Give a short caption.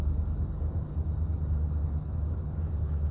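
Steady low rumble of vehicle engines in slow traffic, heard muffled from inside a car beside a fire engine.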